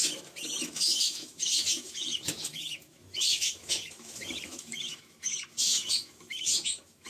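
Budgerigars giving repeated short, high-pitched cheeps in clusters with brief pauses.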